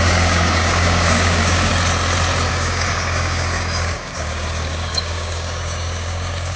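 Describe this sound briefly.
Diesel farm tractor engine running steadily while it pulls a rotary disc plough through the soil.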